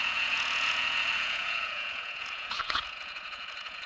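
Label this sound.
motorcycle engine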